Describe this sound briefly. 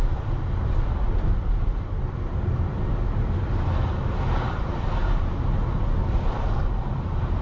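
A vehicle driving on city streets: a steady low engine hum with road noise.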